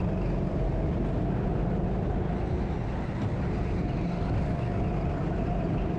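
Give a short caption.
A 6.5 hp go-kart engine running hard at racing speed, heard from on board. Its pitch rises and falls gently as the throttle is worked through the corners, over a steady rumble.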